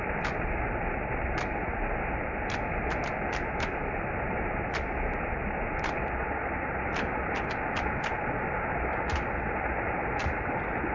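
Steady rush of falling water from a small waterfall, an even roar with sharp ticks scattered irregularly through it.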